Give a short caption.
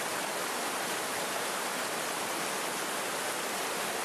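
A small waterfall on a mountain stream pouring into a rock pool: a steady, unbroken rush of water.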